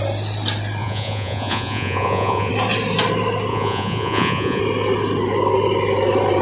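Diesel engine of a JCB 3DX backhoe loader running steadily as it works, a constant low drone with a few sharp clicks from the machine and soil, getting slightly louder toward the end.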